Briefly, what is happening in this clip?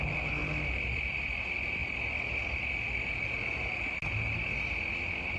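Cicadas buzzing in one steady, unbroken drone.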